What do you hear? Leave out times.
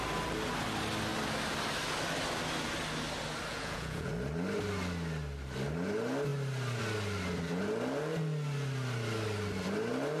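Mercedes SLK200 CGI's turbocharged four-cylinder running through a HE'ART aftermarket exhaust with quad tips.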